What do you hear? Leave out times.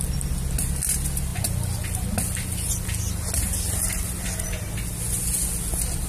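Low, steady hum of a clustered bee swarm, with scattered sharp little clicks over it.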